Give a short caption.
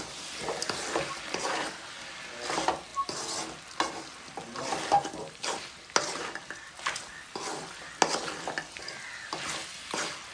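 Spatula stirring and scraping chicken pieces around a metal wok as they fry in oil with spice powder: irregular scrapes and knocks over a light sizzle.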